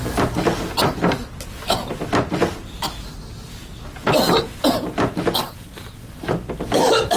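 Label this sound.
clicks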